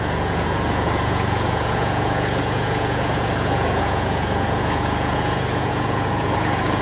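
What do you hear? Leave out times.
Motorcycle engine running steadily while riding through flood water, with a steady wash of water noise.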